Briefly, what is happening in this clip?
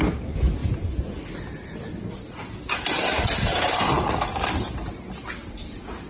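Mechanic's creeper being handled on a concrete garage floor.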